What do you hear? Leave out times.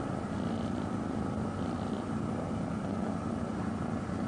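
Ragdoll cat purring steadily while being stroked under the chin: a low, even, continuous rumble.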